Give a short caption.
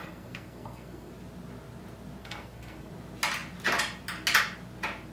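Scattered clicks, knocks and clatter of a strap-type framing clamp being released and its corner pieces pulled off a glued wooden frame.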